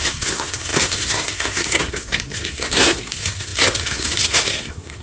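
Clear plastic wrapper crinkling and crackling as it is pulled off a floral foam ball, in irregular handling noises that die away shortly before the end.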